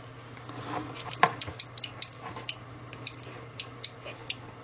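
Irregular sharp clicks and taps from handling an electric vacuum desoldering pump, over a faint steady low hum.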